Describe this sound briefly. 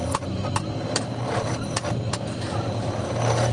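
Bench drill press running, its bit boring holes into a steel silencer pipe: a steady motor hum with frequent sharp clicks and ticks.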